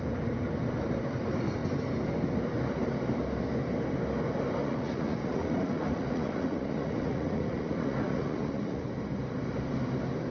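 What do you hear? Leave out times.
Freight train of bogie cement tank wagons rolling past at close range: a steady rumble of wheels on rail with clickety-clack over the rail joints.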